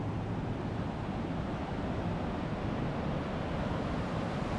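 Wild, fast-flowing river water rushing in a steady, even hiss.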